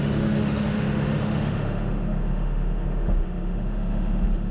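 John Deere 5090R tractor's four-cylinder diesel engine running steadily. About two seconds in the sound turns duller as it is heard from inside the cab.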